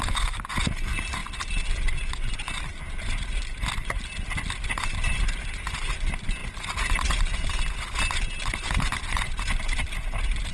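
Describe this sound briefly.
Mountain bike riding fast down a gravel singletrack: tyres crunching over loose stones and the bike rattling and knocking over bumps.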